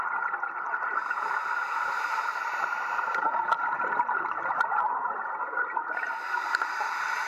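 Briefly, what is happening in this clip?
Scuba regulator breathing and bubbles heard underwater through a camera housing: a steady bubbling rumble.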